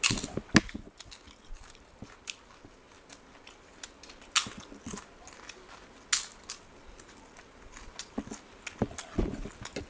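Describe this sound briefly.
Two people eating rice and curry with their hands, close to the mic: chewing and wet mouth smacks, with fingers mixing rice on the plates, heard as irregular sharp clicks and smacks.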